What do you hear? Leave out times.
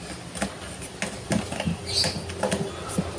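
Scattered light clicks and taps of small parts and wires being handled as an RC circuit board is fitted into a miniature truck chassis, over a low steady hum.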